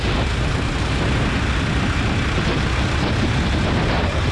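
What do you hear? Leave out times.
Go-kart engine running at speed under a steady rush of noise.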